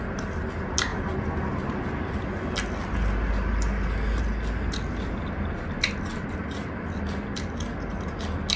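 Close-miked chewing and crunching of a lettuce leaf wrapped around ginger and onion, with irregular wet mouth clicks.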